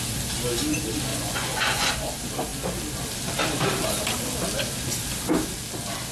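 Lamb and vegetables sizzling on a dome-shaped Hokkaido-style Genghis Khan grill, with a handful of sharp metal clicks from tongs and scissors working the meat on the pan, the loudest a little before the end.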